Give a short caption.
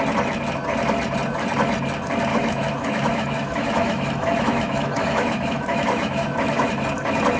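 Automatic electric wire cutting and stripping machine running.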